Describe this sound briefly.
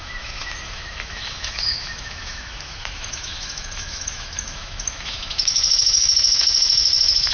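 Sharp-billed treehunter singing.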